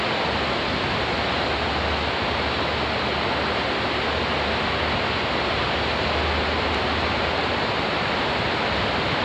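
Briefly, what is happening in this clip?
Caspian Sea surf, a steady unbroken wash of waves with no single breaker standing out.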